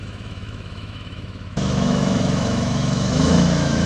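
A small engine running steadily with an even pulsing note, jumping louder about two seconds in.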